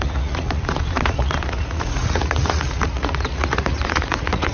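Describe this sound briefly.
Rain pattering.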